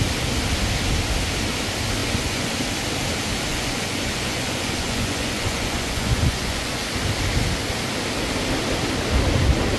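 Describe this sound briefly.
Steady rushing outdoor noise with uneven low rumbles.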